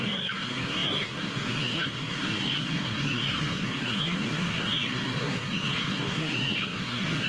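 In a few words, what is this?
eaglet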